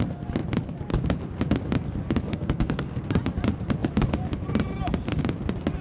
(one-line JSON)
{"title": "london, 2008, NYE fireworks and countdown with Big Ben, invisisci", "latitude": "51.51", "longitude": "-0.12", "altitude": "14", "timezone": "GMT+1"}